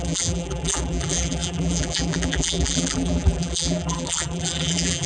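Glittery blue slime in a round tub being pressed and squished with the fingers, giving irregular sharp little pops and clicks, a few a second.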